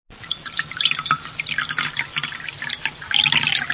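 Water drops falling into water: many separate plinks and drips, irregular and closely spaced, beginning about a third of a second in.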